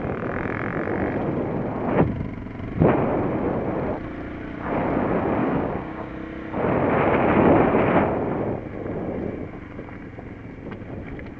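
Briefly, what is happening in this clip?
Enduro motorcycle engine running as the bike rides a rocky dirt trail.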